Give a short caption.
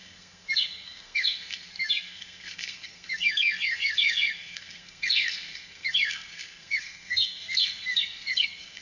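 Bird-like chirping.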